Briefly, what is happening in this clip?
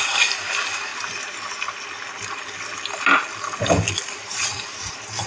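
Beaten egg frying in hot oil in a non-stick frying pan, a faint sizzle, broken by a few sharp knocks.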